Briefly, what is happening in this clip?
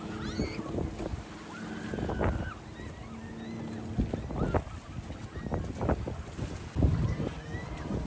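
Small speedboat under way on choppy water.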